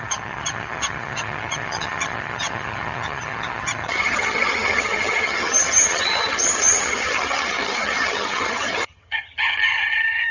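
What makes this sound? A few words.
rooster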